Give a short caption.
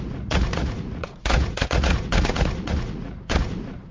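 Handguns firing a rapid, irregular string of about a dozen shots, each with a short echo.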